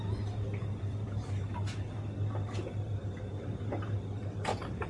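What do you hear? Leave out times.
Low, steady drone of the towboat's twin Suzuki outboard motors running while towing a yacht, with scattered light clicks and ticks over it.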